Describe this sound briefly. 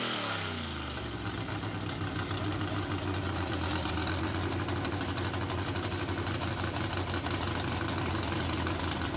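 Enhanced gas 4WD pulling truck's engine at full throttle on a pull. The revs dip.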